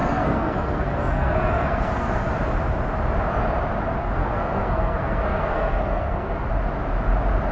berlin, bundesplatz: unter autobahnbrücke - the city, the country & me: under motorway bridge
strange and unfriendly place: unlighted parking under motorway bridge
the city, the country & me: april 10, 2013